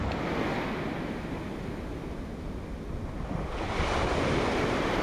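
Surf breaking and washing up the beach, with a louder wave surging in a little over halfway through, and wind rumbling on the microphone.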